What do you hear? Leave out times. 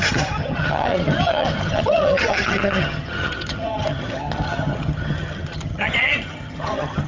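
Airsoft rifle firing long full-auto bursts of rapid clicks.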